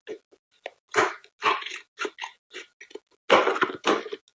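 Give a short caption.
Kitchen scissors cutting down through the thin wall of a plastic plant pot: a faint string of short, irregular crunching snips.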